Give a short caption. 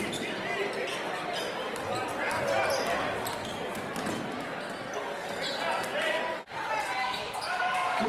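Basketball being dribbled and bounced on a gym floor amid a crowd's voices and shouting in a large, echoing hall.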